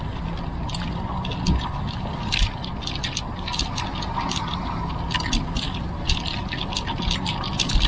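Irregular light clicks and rattles, several a second, with a couple of louder knocks, over a low steady rumble: the handling and walking noise of a carried action camera.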